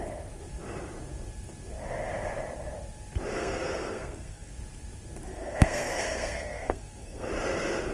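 A woman breathing audibly through slow squats, faint, even in-and-out breaths coming about every second or so. A single sharp click sounds a little past the middle.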